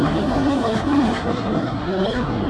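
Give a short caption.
Two-stroke engine of a 2024 KTM 300 XC-W dirt bike with an Akrapovic slip-on exhaust, ridden hard, its revs rising and falling again and again as the throttle is worked on and off.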